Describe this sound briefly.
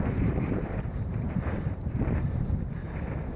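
Wind buffeting the microphone of a camera riding on a road bicycle, over the low rumble of tyres on asphalt, with scattered light clicks and knocks.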